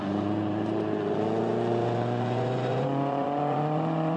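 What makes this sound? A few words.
car engine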